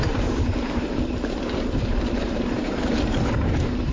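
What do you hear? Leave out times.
Mountain bike riding down a trail: wind buffeting the microphone over the rumble of tyres on the trail surface, with many sharp clicks and rattles from the bike.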